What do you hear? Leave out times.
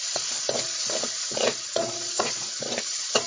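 Metal spoon scraping and clinking against a pan while stirring chopped onion, tomato and green chillies frying in oil, over a steady sizzle; the tomato is being cooked until soft.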